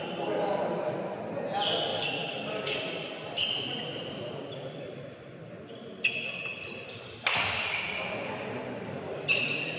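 Badminton rally on an indoor court: three sharp racket strikes on the shuttlecock in the second half, and athletic shoes squeaking in short high pitched chirps on the court floor, over the chatter of spectators in the echoing hall.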